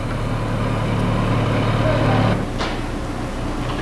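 A steady low mechanical hum with a hiss over it, which weakens about two and a half seconds in.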